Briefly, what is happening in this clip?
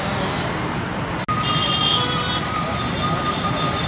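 Street traffic of motorcycles, scooters and cars, heard as a steady hum of engines and road noise.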